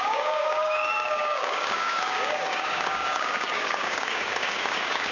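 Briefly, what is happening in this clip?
Audience applauding.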